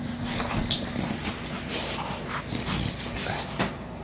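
A bulldog snuffling and breathing noisily in irregular short sniffs as it climbs onto a quilted blanket, nose pressed into the fabric, with the blanket rustling under it.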